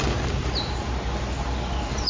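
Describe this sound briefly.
Eurasian tree sparrows chirping in short, sharp, high notes, several times.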